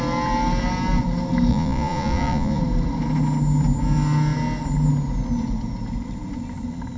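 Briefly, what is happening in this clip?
Mazda MX-5 Cup race car's four-cylinder engine heard from inside the cockpit.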